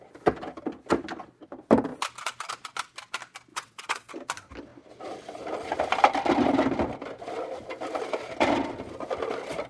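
Desk items being packed into a cardboard box: a run of quick light taps and clicks, then a longer rattling clatter as stacks of disposable cups are swept off the desk into the box.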